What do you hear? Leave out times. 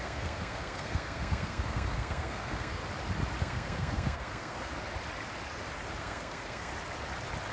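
Small woodland stream splashing steadily down a rocky cascade.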